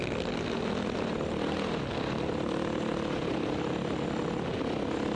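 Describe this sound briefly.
Dirt bike engine running under load through soft sand, its pitch rising and falling continually as the throttle is worked, with a steady wind rush over the microphone.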